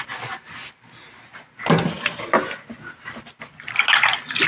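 Handling noises from a large plastic water bottle whose cap has just been unscrewed: a sharp knock about one and a half seconds in, then a short run of rustling and liquid sounds about three and a half seconds in.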